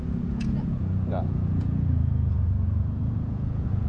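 A nearby engine's low hum, swelling through the middle and easing off near the end, with a brief word of speech over it.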